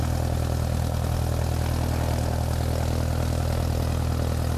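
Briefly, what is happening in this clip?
Small DC hobby motor spinning a toy helicopter's wooden-stick rotor blades, running steadily at a constant speed.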